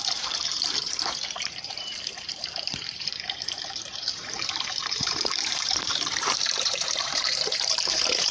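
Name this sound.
spring water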